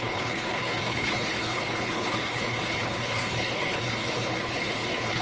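Steady background hiss and low hum of an old speech recording, with a few faint constant tones and nothing else happening.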